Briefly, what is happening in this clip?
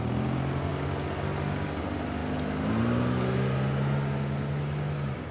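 Two EMD SD40-series diesel-electric locomotives, each with a 16-cylinder two-stroke engine, running light past at close range.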